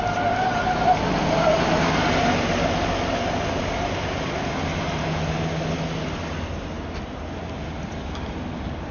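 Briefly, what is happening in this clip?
Articulated city diesel buses passing.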